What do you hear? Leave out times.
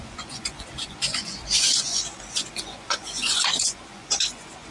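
Small scissors snipping through patterned designer paper, fussy-cutting around the printed motifs: an irregular run of short, crisp snips mixed with paper rustling.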